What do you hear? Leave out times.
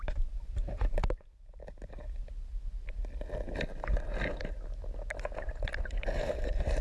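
Muffled underwater sound of stream water moving around a submerged camera: a steady low rumble and gurgling.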